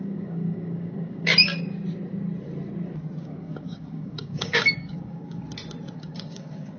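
Clinks and knocks of kitchen handling: a metal utensil on a ceramic plate and a plastic spice container being opened and handled, with two sharp knocks about one and a half and four and a half seconds in and lighter ticks after. A steady low hum underneath.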